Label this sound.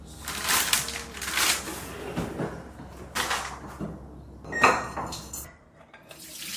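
water tap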